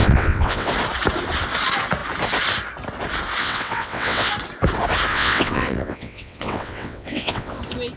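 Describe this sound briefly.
Footsteps climbing rough stone steps and gravel trail, with scuffs and crunches at each step and faint, indistinct voices.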